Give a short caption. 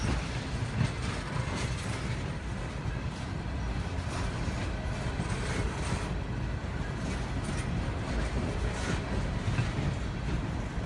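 Empty Norfolk Southern coal hopper cars rolling slowly past, wheels clattering and clicking over the rails in an irregular rhythm over a steady rumble.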